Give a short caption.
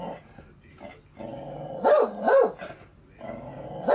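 Dog growling and barking in a repeating pattern.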